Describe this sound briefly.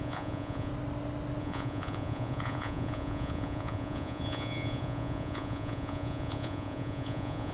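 Origami paper being folded and creased by hand: sparse small crackles and taps of paper and fingertips, over a steady low hum.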